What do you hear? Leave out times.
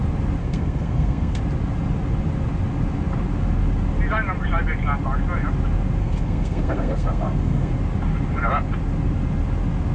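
Steady cockpit hum of an Airbus A320 standing at the gate with its engines not yet started.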